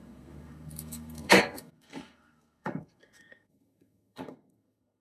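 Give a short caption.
Decorative upholstery tacks and gimp trim being pried off a wooden chair seat frame with a metal tool: a handful of sharp clicks and snaps.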